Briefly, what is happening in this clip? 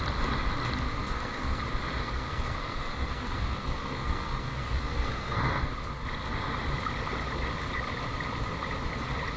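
Small stream running over stones, a steady rushing of water, with wind rumbling on the microphone.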